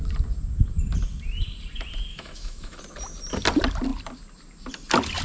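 Hooked fish thrashing at the surface beside a kayak as it is reeled in. There are a few sharp splashes, one about three and a half seconds in and a cluster a little later, over a low steady rumble.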